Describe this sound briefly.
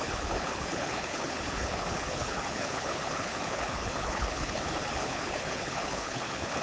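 Steady rush of a mountain stream.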